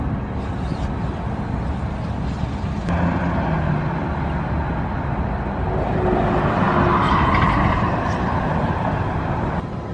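A crisp crunch of a bite into an apple at the start, over a steady low rumble of car and street noise. About three seconds in, the noise turns brighter and hissier.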